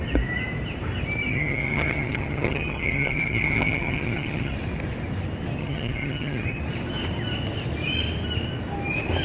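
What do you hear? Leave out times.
Outdoor forest ambience: birds chirping in short, repeated phrases throughout, over a steady background hiss with occasional low rumbles.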